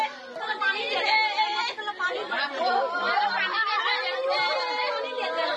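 Several voices wailing and crying out over one another without a break: mourners lamenting a death.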